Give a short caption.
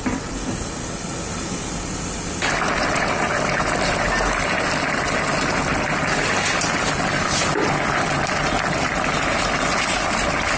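Pot of mung bean stew simmering while being stirred with a silicone spatula.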